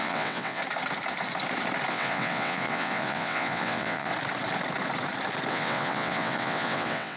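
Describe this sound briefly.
Electric drill running and cranking a homemade shake table: the drill motor and a fast, continuous rattle of the spring-mounted wooden top and its steel drive arm.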